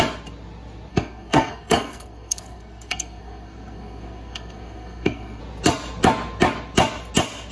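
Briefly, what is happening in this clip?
Nut driver being tapped with a hammer to drive the old plastic clutch pivot pin out of a ZF transmission bellhousing: sharp taps, several spaced ones, a short pause.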